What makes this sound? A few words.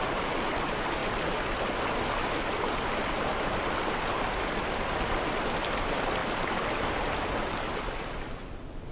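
stream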